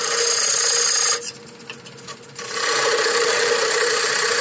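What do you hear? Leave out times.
A turning tool cutting away the tenon on the base of a California pepper wood dish spinning on a lathe, with shavings coming off.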